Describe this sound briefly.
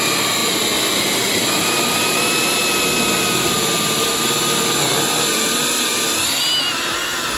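Cordless drill turning a 1¼-inch (32 mm) hole saw, cutting through vinyl house siding into the wood behind.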